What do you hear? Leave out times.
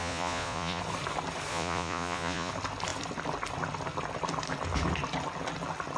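Thick red gravy simmering in a wide pan on a gas stove: a steady bubbling and popping that swells louder a few times.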